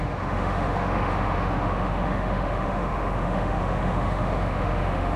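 Narrowboat engine running steadily as the boat cruises along the river, a constant low drone with a faint whine above it.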